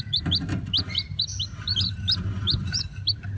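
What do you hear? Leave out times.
Newly hatched chicks peeping.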